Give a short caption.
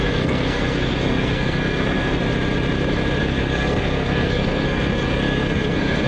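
Quad bike (ATV) engine running at a steady speed while riding, close to the microphone, with an even pitch that does not rise or fall.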